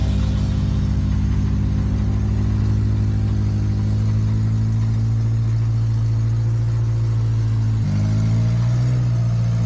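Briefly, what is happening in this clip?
Off-road vehicle's engine running at low revs while crawling.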